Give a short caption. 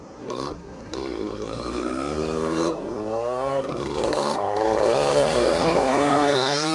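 Motorcycle engine revving up and easing off around a dirt track.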